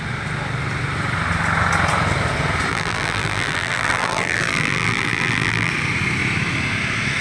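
A motor vehicle passing by on the road. Its noise builds over a few seconds and peaks about four and a half seconds in, with a falling pitch as it goes past, over a steady low hum.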